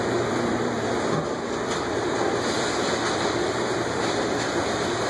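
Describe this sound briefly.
Champion rack-conveyor commercial dish machine running, its wash pumps and sprays making a loud, steady rush of water and motor noise.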